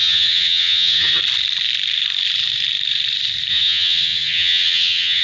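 Loud, steady evening chorus of many small animals calling at once in a rice field after a rainy night, a dense high-pitched trilling that the recordist takes for grasshoppers.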